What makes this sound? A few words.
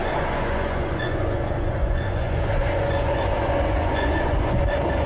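tractor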